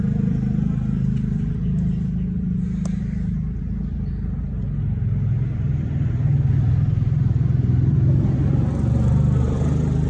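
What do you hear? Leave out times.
Steady low rumble of a vehicle engine.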